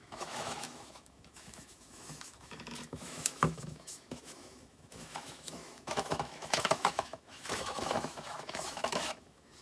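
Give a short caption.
Hands handling unboxing packaging: irregular rustling and scraping of the tablet's plastic film and of card and cardboard as a quick start guide is pulled from the box.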